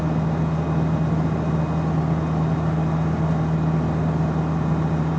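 Land Rover's engine and road noise heard from inside the cab while cruising at motorway speed: a steady drone with a constant low hum.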